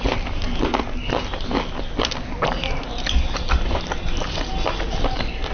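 Close-miked chewing and wet mouth sounds from a mouthful of rice and fried potato bhajiya, with fingers mixing food on a steel plate: irregular small clicks and smacks, one sharper click about half a second in.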